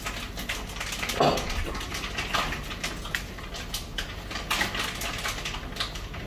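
Scattered small clicks and knocks of a spoon against a bowl and dishes while eating, with one sharp louder knock about one and a half seconds in.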